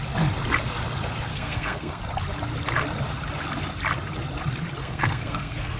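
Water trickling and splashing around a small fishing boat, with scattered short splashes or knocks about once a second over a steady low hum.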